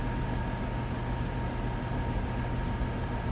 heater blowing 02
I recorded a heater. Could work for any sort of fan though.
ventilation, fan, heating, noise, blow, blower, vent, conditioning, blowing, heater, humming, hum, wind, industrial, mechanical, ac, machine, air, air-conditioning, ventilator